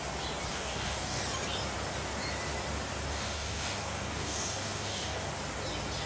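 Steady outdoor background hiss with faint, short bird chirps scattered through it.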